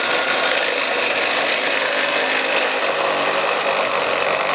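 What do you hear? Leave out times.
Scroll saw running, its blade reciprocating up and down as it cuts grille openings in a wooden board, a loud steady buzz.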